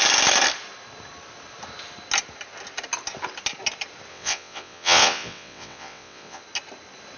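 Cordless impact tool hammering a bolt tight in quick bursts, about a second of rapid impacts near the start and a shorter burst about two thirds of the way through. Small clicks and taps of tools on metal come in between.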